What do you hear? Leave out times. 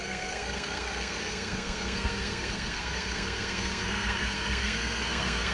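Racing kart's petrol engine (Sodi RT8, single-cylinder four-stroke) heard onboard at racing speed, its pitch rising slowly along each straight and dropping into the corners several times over. Other karts' engines run close by.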